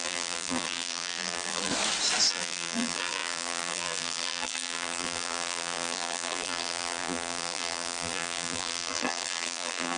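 Hushed meeting room during a vote: scattered small clicks and knocks from people handling things at a table, with faint murmuring. A couple of sharper clicks come about four and a half seconds in and near the end.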